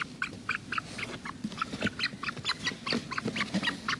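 A chicken giving short, high calls in quick succession, about four or five a second, from inside a cardboard box, with the faint rustle of the box being handled.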